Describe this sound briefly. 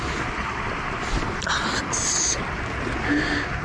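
Steady outdoor background noise, the kind wind on the microphone makes.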